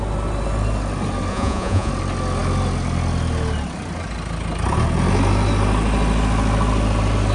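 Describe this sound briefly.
JCB backhoe loader's diesel engine running under work, its pitch rising and falling as the machine pushes and levels soil.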